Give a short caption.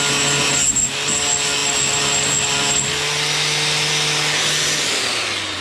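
Angle grinder with a wire wheel running steadily against a steel sawmill bandsaw blade, scrubbing off surface rust.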